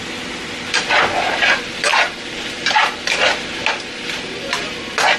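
Diced chicken frying in oil in a skillet, sizzling steadily, with a metal utensil scraping and turning the pieces in irregular strokes from about half a second in.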